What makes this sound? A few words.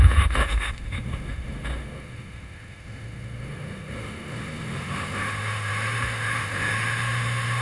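ATV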